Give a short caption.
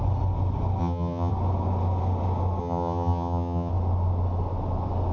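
MBTA commuter rail train passing close by: the diesel locomotive's engine runs with a loud low hum.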